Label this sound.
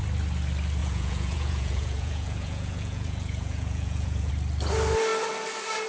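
pressure washer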